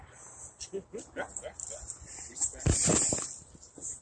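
Two loud knocks about three seconds in, a fraction of a second apart: a radio-controlled rock crawler's wheels and body clunking down on the rocks.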